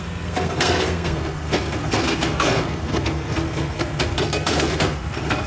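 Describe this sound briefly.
Hydraulic rock breaker on a Komatsu PC200 excavator hammering rock, a rapid, continuous run of impacts.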